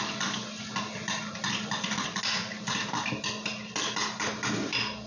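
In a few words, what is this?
mixing bowl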